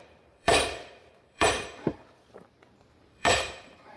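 A sledgehammer striking the back of a splitting tool set into a firewood round: three sharp metal-on-metal clangs, each ringing briefly. The first two come close together and the third follows after a pause of about two seconds.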